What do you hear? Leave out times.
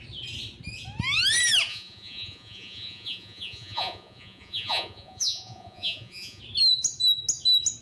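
A caged raja perling (Sulawesi myna) singing vigorously.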